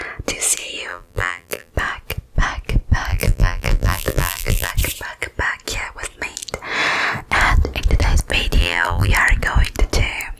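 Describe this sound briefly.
Close-miked ASMR mouth sounds: a dense stream of quick wet clicks and smacks.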